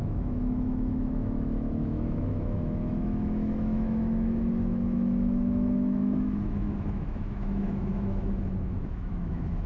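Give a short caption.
Renault Clio 182's 2.0-litre four-cylinder engine heard from inside the cabin while driven hard, its note rising in pitch under acceleration and dropping back several times, over steady tyre and road rumble.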